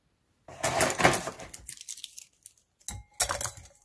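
Paintbrushes and pens clattering into a glass tumbler, rattling against the glass and each other: a long rattle about half a second in, then three shorter ones near the end.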